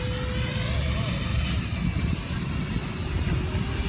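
Electric ducted fans of a radio-controlled flying car model whining in flight, a steady high whine that drops in pitch about two seconds in, over a low rumble.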